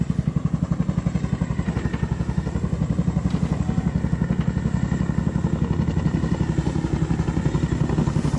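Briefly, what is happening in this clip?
MH-47G Chinook tandem-rotor helicopter hovering low: a loud, steady, rapid thumping of the rotor blades over the whine of the engines.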